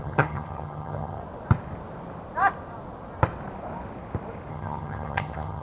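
A volleyball struck by players' hands and forearms during a rally on sand: several sharp, short hits at uneven intervals of one to two seconds. A player gives a brief call about halfway through.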